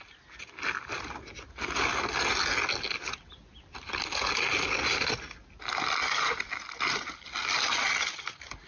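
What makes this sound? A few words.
aluminium foil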